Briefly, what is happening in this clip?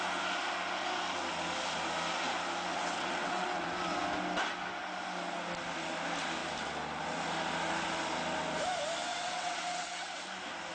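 Tigercat harvester's diesel engine running steadily under load, with its hydraulics working a Waratah 624 Super harvesting head as it grips, feeds and cuts pine stems.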